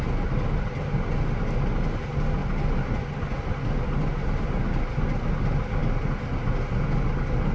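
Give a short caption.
Engines idling: a steady low rumble heard from inside a waiting car.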